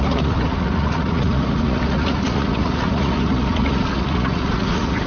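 Small boat's outboard motor idling steadily, a low even rumble, with a haze of wind and water noise and a few faint knocks from the pot being handled.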